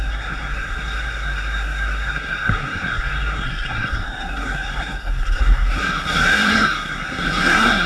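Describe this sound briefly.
YX 160cc four-stroke single-cylinder pit bike engine, freshly fitted and being run in, riding along a dirt trail and revving up and down in short bursts of throttle without going to high revs.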